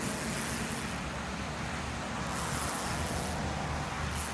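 Steady rain noise with a low rumble underneath. A higher hiss swells and fades three times, about a second each.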